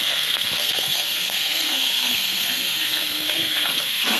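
Kitchen tap running into a stainless steel pot of cut beef tripe already half full of water: a steady stream splashing into the water, with a few light clicks.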